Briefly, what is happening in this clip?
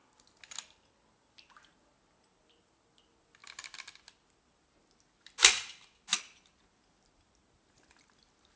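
A Glock pistol shot fired underwater.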